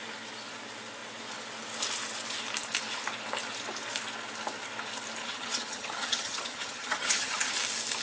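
Chopped onions and ginger-garlic paste sizzling in hot oil in a stainless steel pan, with a wooden spatula scraping and stirring from about one and a half seconds in. This is the paste being sautéed to cook off its raw smell.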